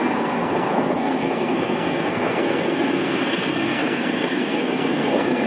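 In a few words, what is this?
train coaches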